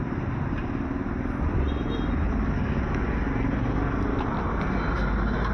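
Street ambience: the steady rumble of road traffic, growing louder near the end.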